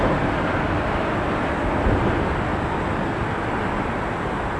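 Steady outdoor rushing noise with a low rumble underneath and no distinct events.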